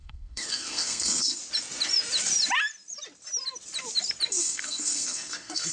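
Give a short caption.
Bernese mountain dog puppies whining and squeaking in high, short calls.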